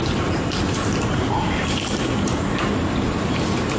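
Fingers mixing rice with mashed okra and potato on a steel plate: soft wet squishing with scattered small clicks, over a steady background hiss.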